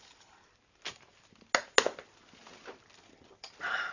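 A man drinking from a plastic sports-cap bottle: gulps and swallows with a few sharp clicks, the loudest two close together about two seconds in.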